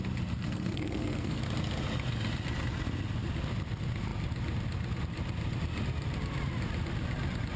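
Many motorcycle engines running together as a large group of motorcycles rides slowly past at low speed, a steady mix of idling and light throttle.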